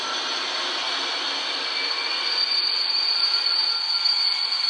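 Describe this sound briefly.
H0-scale model train running through the station.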